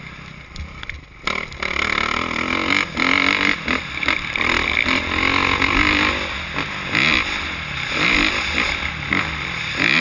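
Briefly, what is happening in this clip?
Motocross dirt bike engine being ridden hard, its revs rising and falling again and again through jumps and turns, heard from a camera on the bike, with sharp knocks from bumps and landings.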